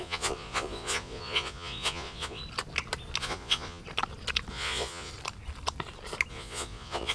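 A person chewing cooked grasshoppers: a steady stream of short, sharp, irregular crunches as the mouthful is bitten and chewed.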